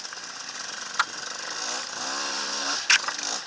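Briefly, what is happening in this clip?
Enduro motorcycle engine running under the rider, its revs rising and falling as the bike is ridden over rocky trail.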